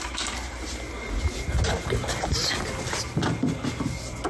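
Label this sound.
running water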